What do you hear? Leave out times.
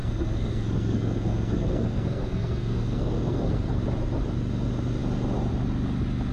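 Triumph Scrambler 1200 XE's 1200 cc parallel-twin engine running steadily under way, with wind noise over the microphone.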